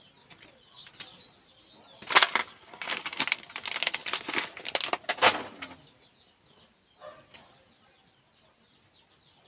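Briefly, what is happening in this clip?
Trading cards and foil card packs handled.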